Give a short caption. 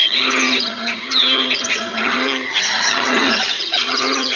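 Frogs calling in a chorus.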